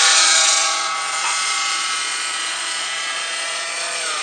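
Radio-controlled model Cessna 182's motor and propeller whining steadily at high throttle just after take-off, fading as the plane flies away; the pitch dips near the end.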